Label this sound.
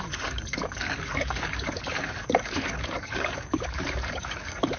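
liquid pouring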